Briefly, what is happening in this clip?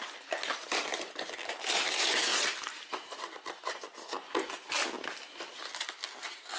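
Cardboard box of a Swiffer mop kit being torn open by hand, with irregular tearing and crinkling.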